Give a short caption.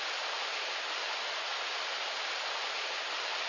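Steady rushing of flowing stream water: an even hiss that holds level throughout, with no knocks or breaks.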